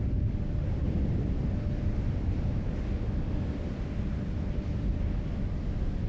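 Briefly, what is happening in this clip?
Steady low noise of wind on the microphone over sea water washing around the boat, with a faint steady hum underneath.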